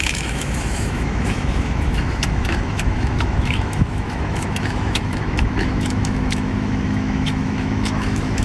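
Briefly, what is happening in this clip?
Cooked crab being broken apart by hand and eaten: many short cracks and crunches of shell with eating noises, over a steady low rumble.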